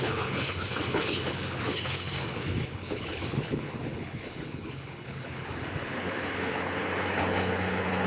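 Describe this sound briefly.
Diesel train running by: a steady engine drone.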